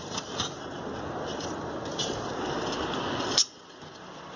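Rustling handling noise with scattered light clicks and taps, ending in a sharp knock about three and a half seconds in, after which it is much quieter.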